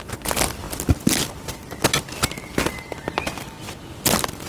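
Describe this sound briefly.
Footsteps on a dry forest floor.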